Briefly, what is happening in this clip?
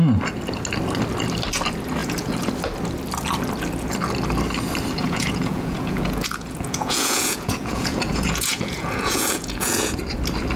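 Close-up eating sounds of two people slurping and chewing noodles in a spicy prawn soup, wet mouth sounds throughout.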